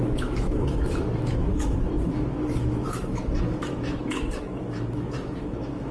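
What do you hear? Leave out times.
Two people chewing food by mouth, with wet smacking and many small, sharp mouth clicks.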